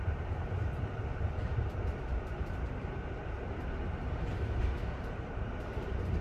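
Interior noise of a moving Alstom Coradia iLint hydrogen train: a steady low rumble from the wheels and running gear on the track, with scattered faint ticks.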